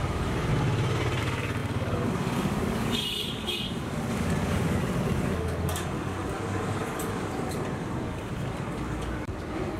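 Steady street traffic noise, with a short double toot of a vehicle horn about three seconds in.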